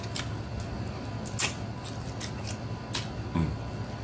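Close-up mouth sounds of a person eating chicken wings: scattered sharp lip smacks and wet clicks at irregular intervals, with a brief low murmur about three and a half seconds in.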